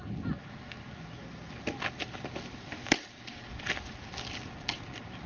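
A softball smacking into a catcher's mitt right at the start, then scattered sharp knocks and clicks, the loudest a single pop a little before three seconds in.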